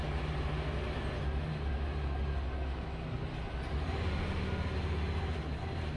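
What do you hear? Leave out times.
A Scania L94UB city bus heard from inside the saloon while under way: its diesel engine, which the rider guesses is a Scania DS9, runs with a loud low drone under road noise.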